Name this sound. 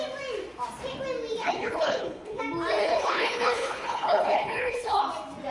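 children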